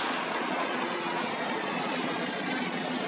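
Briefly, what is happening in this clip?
Deutz 620 V12 engine running steadily at a loud, constant level.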